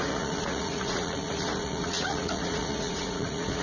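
A steady low electrical hum, with a few faint ticks and strokes of a marker being written on a whiteboard.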